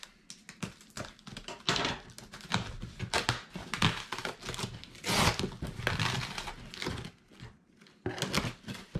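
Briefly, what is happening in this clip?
Cardboard shipping box being opened: packing tape cut and torn and the box flaps pulled and scraped, giving an irregular string of scraping, rustling and tearing noises with occasional knocks.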